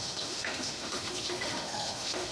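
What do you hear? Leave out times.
Battered brinjal fritters deep-frying in hot oil in a kadai, making a steady sizzle, with a few short clicks of a slotted spoon against the pan.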